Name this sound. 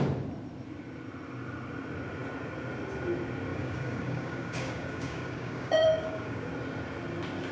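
elevator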